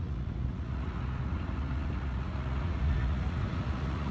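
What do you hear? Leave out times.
Ten-wheel dump truck diesel engines running.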